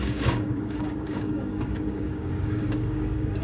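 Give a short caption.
JUKI industrial sewing machine: the motor hums steadily throughout, broken by about ten short bursts of stitching with stops between them.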